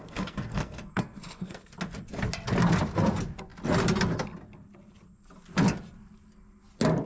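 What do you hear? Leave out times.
Metal clanks, knocks and rattling from an air conditioning unit being taken apart for scrap.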